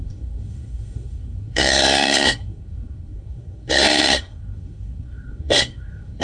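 Mouth-blown adjustable deer grunt call set to a regular buck grunt: four horn-like grunts, two longer ones about two seconds apart, then two short ones near the end.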